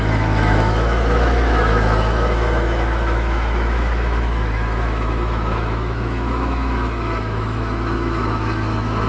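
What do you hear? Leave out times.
Mahindra eMax compact tractor's diesel engine running, rising and falling with load as its front loader pushes into a stripped car body.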